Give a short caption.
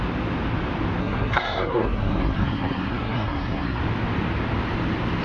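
NJ Transit commuter train rolling past close by along the platform, with a steady rumble and clatter of its wheels on the rails.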